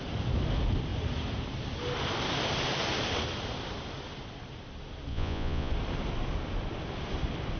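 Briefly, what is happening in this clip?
Heavy storm surf crashing and surging against a concrete seawall.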